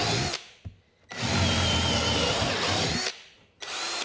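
Ryobi 18V ONE+ cordless drill driver running in three bursts, with a high motor whine: a run into a piece of timber that stops about half a second in, a longer run of about two seconds, and a short spin-up near the end.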